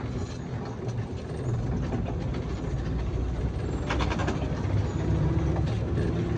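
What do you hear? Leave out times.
Bus engine and road noise heard from the driver's cab at cruising speed, a steady drone with a low hum holding one pitch.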